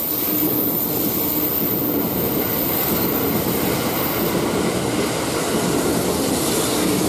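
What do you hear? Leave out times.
JR East E001 series 'Train Suite Shiki-shima' cruise train running past along the platform.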